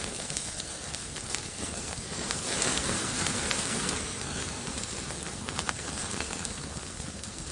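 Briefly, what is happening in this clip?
Small wood campfire crackling, with scattered sharp snaps, and rustling of dry leaves and kindling as someone moves and handles things beside it.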